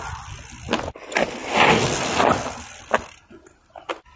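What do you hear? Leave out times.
Mountain bike ridden hard through a loose dirt-and-grass corner, its knobby tyres scrubbing and sliding as the rider gets loose.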